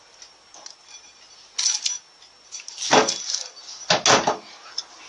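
Steel automatic-transmission clutch drum and clutch plates clinking as they are handled, with a few light clicks and then two sharper metallic knocks about three and four seconds in.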